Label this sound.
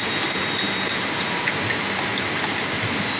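metal parts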